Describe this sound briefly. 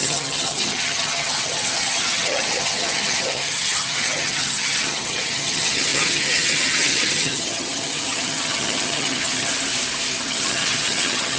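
Kitchen faucet running into a stainless steel sink.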